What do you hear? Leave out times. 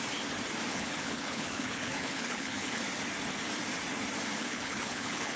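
Rotary bottle-filling machine running: a steady, even mechanical hum and hiss with no separate clanks or pauses.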